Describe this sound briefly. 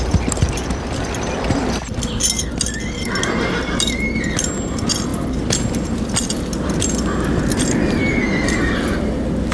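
Horse hooves clip-clopping at a walk on a packed-dirt street, in irregular steps throughout.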